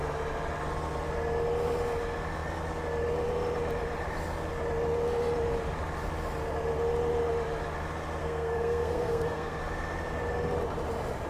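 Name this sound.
motorcycle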